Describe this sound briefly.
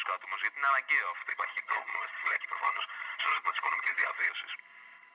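Speech only: a man talking over a telephone line, with short pauses.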